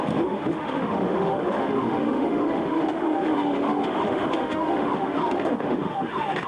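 Police car siren sounding in a fast yelp, a quick run of falling sweeps about three a second.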